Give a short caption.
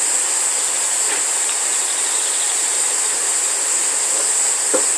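Steady high-pitched drone of insects singing outdoors, unbroken throughout.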